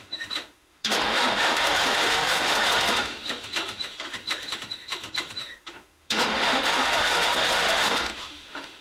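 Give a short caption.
1952 Willys M38A1 Jeep's F-head four-cylinder engine cranked by its starter in four separate attempts, on a jump pack with ether sprayed in, just after a carburetor rebuild. Each crank starts abruptly and trails off into uneven, choppy pulses without the engine settling into a steady idle.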